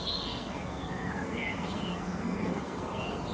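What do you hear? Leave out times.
Small birds chirping and twittering: many short high chirps.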